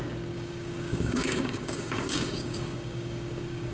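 A few light metallic clicks and clinks as the loose tonearm tube of an AR XB turntable is handled and fitted, a cluster about a second in and another just after two seconds.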